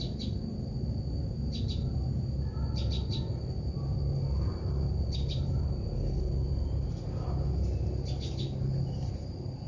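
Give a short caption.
Garden ambience: a steady high-pitched insect drone.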